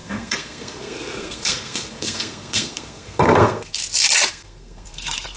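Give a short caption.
Kitchen handling sounds: light clicks and knocks as a cooker's control knob is turned and a ceramic mug and small steel saucepan are picked up and set down.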